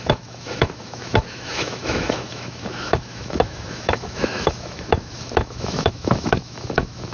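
Hatchet repeatedly striking a wooden stake, driving it into the muddy bank to block off a beaver run: sharp knocks about two a second, coming a little faster near the end.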